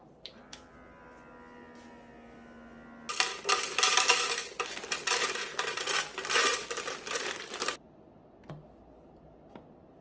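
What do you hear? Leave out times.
Plastic vacuum food storage containers being handled on a stone tabletop.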